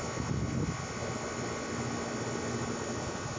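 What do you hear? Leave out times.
Outdoor air-conditioner condenser unit running: a steady rush of fan air with a hum and a high whine.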